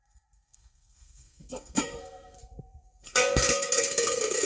Sound effects > Objects / House appliances
METLImpt-Samsung Galaxy Smartphone, CU Hubcap, Drop, Spin Nicholas Judy TDC
A hubcap dropping and spinning.
Phone-recording, drop, spin, hubcap